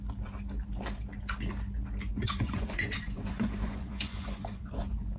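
Metal forks clinking against ceramic plates in a few short, light clicks, with faint chewing of noodles.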